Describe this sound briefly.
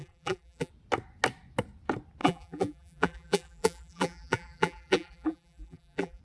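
Hatchet chopping a wooden pole on a stump.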